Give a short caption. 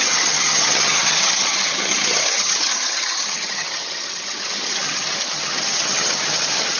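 Lionel O-gauge model trains running on the layout: a steady mechanical whir of small motors and wheels on track.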